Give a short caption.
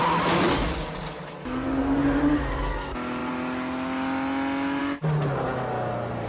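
Cars racing in a chase.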